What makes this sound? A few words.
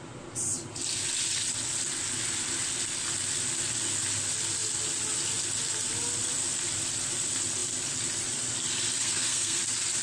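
frying food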